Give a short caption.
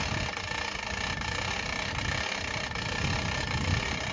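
Hand winch on a sawmill bed being cranked, its ratchet and gears clicking and knocking unevenly as it drags a log up the loading ramps, over a steady mechanical hum.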